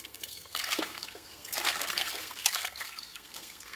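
Water splashing, sloshing and dripping in a plastic basin as hands rinse pieces of snake and lift them out of the water, in irregular bursts about a second, two seconds and near three seconds in.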